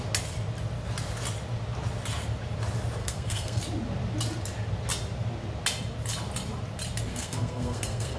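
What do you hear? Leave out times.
Eating at the table: metal chopsticks clink against a stainless steel bowl, many sharp separate clicks, along with slurps of noodles and broth from the bowl. A steady low hum runs underneath.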